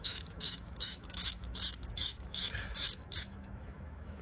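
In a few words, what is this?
ratchet wrench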